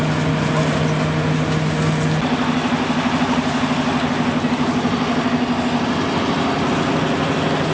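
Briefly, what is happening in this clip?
Dechentreiter JD 46 threshing machine running steadily as sheaves of grain are fed into it: a continuous mechanical drone with a low hum and rattle.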